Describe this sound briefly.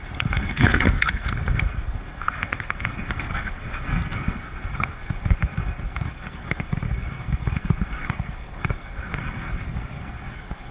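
Shallow river water splashing and sloshing around a wading angler's legs and hands.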